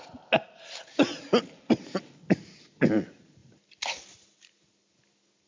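A man's stifled laughter and coughing behind his fist: a string of short chuckling bursts that grow fainter and stop about four and a half seconds in.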